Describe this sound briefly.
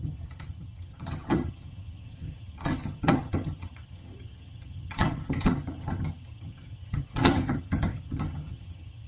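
Draper Expert hand nibbler biting through a titanium scooter handlebar: a sharp metallic click with each squeeze of the handles as it punches out the slot.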